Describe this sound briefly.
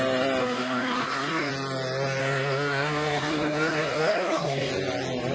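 Dirt-bike engines revving up and easing off again and again as the bikes ride the track.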